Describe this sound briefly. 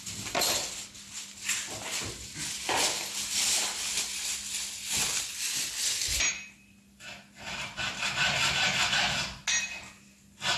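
Irregular scraping and rubbing noises.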